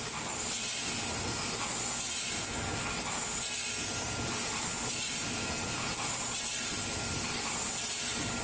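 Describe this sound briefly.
Automatic wire mesh panel welding machine (3-6 mm wire) running.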